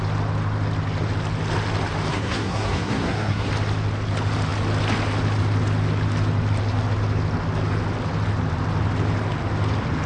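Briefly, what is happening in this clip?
Steady low drone of a ship's engines under a continuous rush of water and wind.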